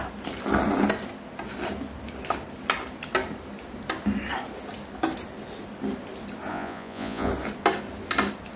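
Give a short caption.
Eating sounds: noodles slurped and chewed, with a spoon and fork clinking and scraping on a plate in many short sharp clicks.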